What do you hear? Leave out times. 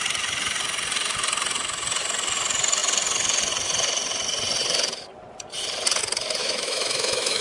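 A lathe gouge cuts into a spinning wooden blank, peeling off shavings with a steady rasping hiss. The cutting stops and starts briefly a few times early on.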